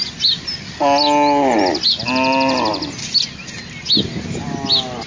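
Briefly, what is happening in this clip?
Zebu-type village cattle mooing.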